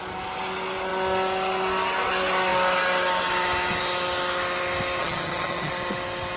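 RC speed boat's 775 brushed electric motor running flat out, a steady whine that swells as the boat passes close about two to three seconds in and then eases, with a hiss of water spray over it.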